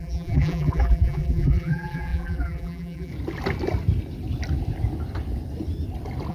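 Small boat on the water: two sharp knocks about a second apart, with low lapping and splashing of water. A bird calls once, with an arching note, about one and a half seconds in.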